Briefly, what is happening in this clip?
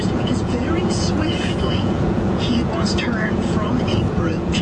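Steady road and tyre noise inside the cabin of a 2011 VW Tiguan SEL on 18-inch wheels with 50-series tyres, cruising at highway speed. Faint talk runs underneath.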